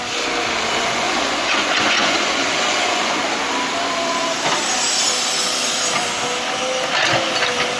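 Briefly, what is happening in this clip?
Caterpillar hydraulic excavator running while digging and loading, its engine and hydraulics giving a steady whine that shifts in pitch as the load changes.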